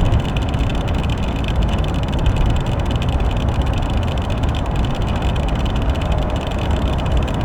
Tempelhof, Berlin, Deutschland - wind wheel
Berlin Tempelhof, windy autumn day, improvised wind wheel
(SD702, Audio Technica BP4025)
18 November, 14:00